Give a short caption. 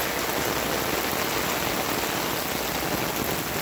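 Steady rain falling on a concrete walkway and the gravel beside it, a continuous even hiss of drops.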